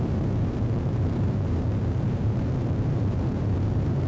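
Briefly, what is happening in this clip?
Harsh noise wall: a loud, unchanging wall of dense noise, heaviest in the low rumble, with no rhythm, tones or breaks.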